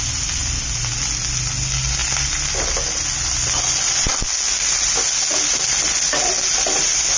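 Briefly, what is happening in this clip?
Chopped onions sizzling in hot oil in a nonstick pan, freshly added to fried garlic and whole spices, with a steady high hiss and light scraping strokes of a wooden spatula stirring them.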